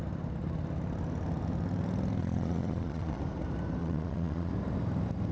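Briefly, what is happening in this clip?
Yamaha FJR1300 sport-touring motorcycle cruising at a slow, steady group-ride pace: a continuous low engine drone with road and wind noise on the bike-mounted microphone.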